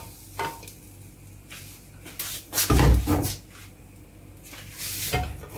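Kitchen handling sounds while getting ready to fry: a few light knocks and one heavy thud about two and a half seconds in.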